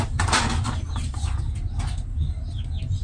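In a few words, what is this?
paper handling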